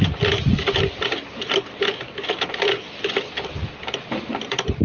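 Household Singer treadle sewing machine turned by hand at the handwheel, stitching slowly through stretch cotton: uneven mechanical clacking, about two or three strokes a second, loudest near the end.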